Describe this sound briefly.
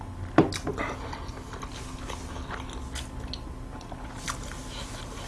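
A person chewing a mouthful of food close to the microphone, with scattered short mouth clicks and smacks, over a faint steady hum.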